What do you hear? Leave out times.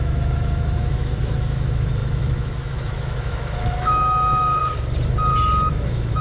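Toyota forklift engine running under load.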